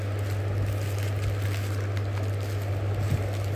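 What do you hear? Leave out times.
A steady low hum, with scattered crinkles and clicks of a plastic courier mailer being handled and cut open with scissors.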